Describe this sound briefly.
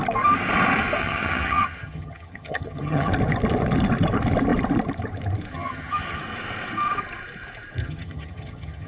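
Scuba diver breathing underwater through a regulator.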